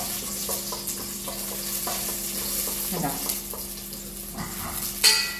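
Whole spices (cloves and cinnamon) sizzling in hot butter in an enamel pot while a spoon stirs them, with faint scrapes and taps. About four and a half seconds in comes a ringing metal clink, the loudest sound. A steady low hum runs underneath.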